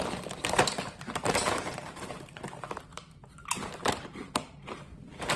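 A potato-chip bag crinkling as a hand rummages in it, then a rippled potato chip bitten and crunched, with a few sharp cracks about three and a half seconds in and more crunching as it is chewed near the end.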